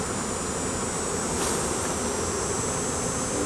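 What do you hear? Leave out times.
Steady buzzing of many honeybees flying around an opened hive as its comb frames are lifted out.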